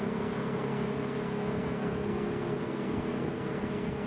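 Motorboat engine running at a steady speed under a steady rush of wind and water noise.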